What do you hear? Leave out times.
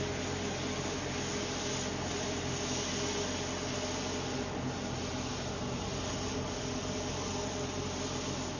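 Air ambulance helicopter running on the ground with its engines and rotor turning: a steady drone with a high hiss above it.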